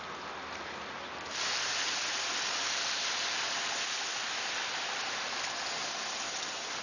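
Steady hissing outdoor city-street noise in a wet snowfall, traffic and falling sleet blended into one even wash. It steps up louder about one and a half seconds in.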